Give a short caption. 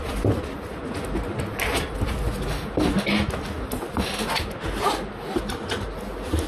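Cardboard box and foam packaging handled while a network switch is unpacked: irregular knocks, taps and rustling.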